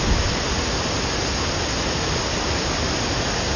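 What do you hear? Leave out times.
Shallow river water rushing steadily over a stony riffle.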